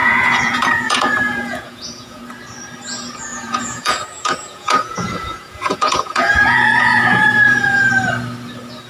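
A rooster crows twice, each crow about two seconds long, one at the start and another about six and a half seconds in. Sharp metallic clicks and taps from a wrench on the motorcycle's brake banjo bolt come between and over the crows, the loudest a pair of clicks just over half a second in.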